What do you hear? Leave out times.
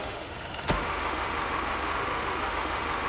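An engine running steadily, with a couple of brief breaks.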